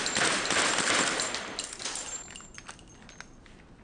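Replica gun firing a rapid full-auto burst, the shots running together into one loud rattle that tails off about one and a half seconds in, followed by a few scattered clicks.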